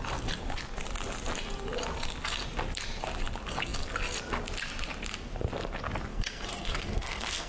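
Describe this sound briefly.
Close-miked eating of a crumb-coated fried bun: the crisp crust crunching and crackling in many irregular clicks as it is chewed, torn apart and bitten.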